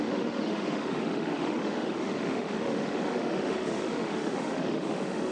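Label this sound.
subway train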